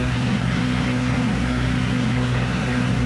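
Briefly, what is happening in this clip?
Briggs & Stratton Elite 8000 portable generator's engine running at a steady, even speed, a loud constant drone.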